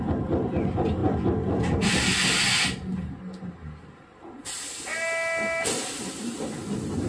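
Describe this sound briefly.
Sapporo streetcar M100-type car M101 heard from on board.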